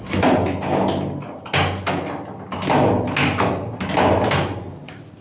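PVC bathroom door being shut and tried several times, its baby latch lock clacking against the newly fitted strike plate in the frame as the latch is tested. About five sharp clacks, a second or so apart.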